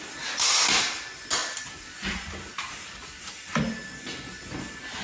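Wooden shims being pushed and tapped into the gap between an interior door jamb and the wall framing: a handful of scattered sharp wooden knocks and clicks, the loudest about half a second in and just before the end.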